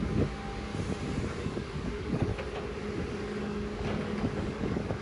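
Komatsu PC200 hydraulic excavator's diesel engine running under load with a steady hum, with irregular knocks and clanks as the boom swings and the bucket works in muddy water.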